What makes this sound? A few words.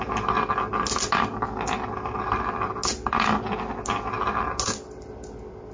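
marbles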